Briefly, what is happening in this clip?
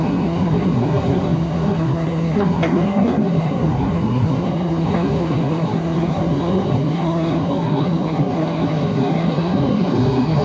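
Diesel engines of a SANY excavator and a tipped dump truck running steadily, with thin, high metal squeals that drift in pitch as the excavator bucket scrapes soil out of the raised steel dump bed.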